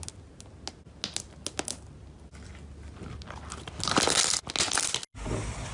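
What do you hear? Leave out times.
Clear slime filled with small beads being stretched and pulled apart by hand.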